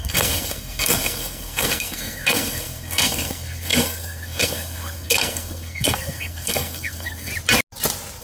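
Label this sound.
chopping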